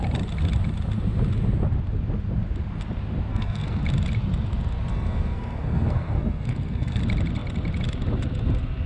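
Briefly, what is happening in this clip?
Steady low rumble of a knobbly mountain-bike tyre rolling on a tarmac path, with wind buffeting a camera mounted on the front wheel.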